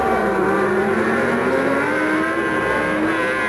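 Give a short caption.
Several kartcross buggies racing on a dirt track, their high-revving motorcycle engines overlapping and rising and falling in pitch as they accelerate and lift off.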